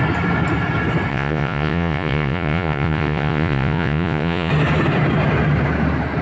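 Pakistan Railways passenger coaches of a departing express rolling past close by, a steady rail rumble with faint wheel squeal in the first couple of seconds. It is loudest about five seconds in as the last coach, the power van, goes by, then fades as the train moves away.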